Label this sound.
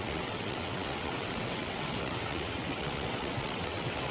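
waterfall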